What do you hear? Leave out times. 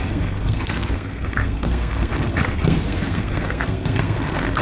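Bare hands squeezing and kneading a mixture of mashed potato and egg in a ceramic bowl: soft, faint wet squishing with scattered small clicks.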